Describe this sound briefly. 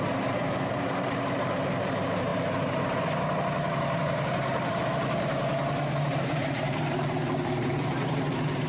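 Engine of a 1970 Chevy Vega pro street drag car running loud and steady at low speed while the car rolls slowly away.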